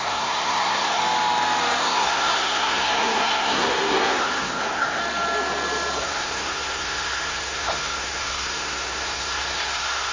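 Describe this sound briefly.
Homemade tractor's four-cylinder VAZ classic (Lada) petrol engine running under load while pushing snow with a front blade.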